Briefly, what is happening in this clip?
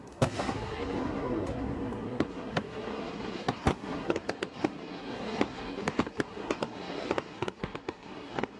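Aerial fireworks going off.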